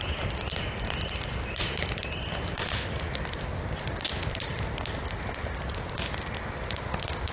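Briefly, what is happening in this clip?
Wood fire crackling in a fire pit, with frequent sharp, irregular pops. Faint animal calls come in now and then behind it.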